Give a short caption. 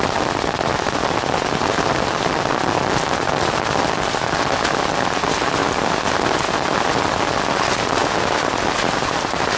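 Heavy rain falling, with a dense, even patter of drops hitting an umbrella overhead.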